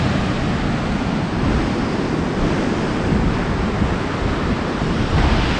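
Steady rush of ocean surf breaking on the beach, with wind buffeting the microphone.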